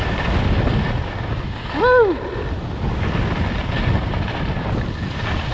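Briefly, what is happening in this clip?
Wind buffeting the microphone over skis rushing and scraping across snow on a run.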